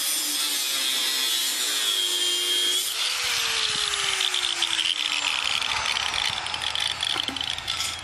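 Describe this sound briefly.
Angle grinder with an abrasive cutoff wheel cutting through a steel beam: a steady, high-pitched grinding whine whose pitch dips and recovers as the wheel is pressed into the cut.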